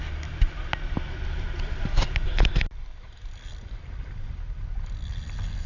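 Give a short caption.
Fishing boat under way on a rough sea: a steady low rumble of engine and rushing water.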